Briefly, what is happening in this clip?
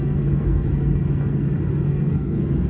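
Cabin noise of a Boeing 737-800 taxiing with its CFM56 engines at idle: a steady low rumble with a constant hum.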